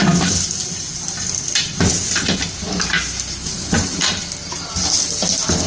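Aluminium pressure-cooker lid being fitted and twisted shut on the pot, with a string of metal knocks and clicks, over the steady sizzle of the masala frying inside.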